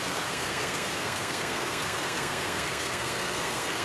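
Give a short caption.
Steady rain falling on a small garden pond and wet stone paving: an even hiss of drops.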